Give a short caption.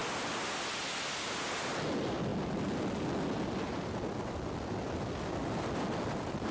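Jump plane's engine droning with wind rushing past the open door.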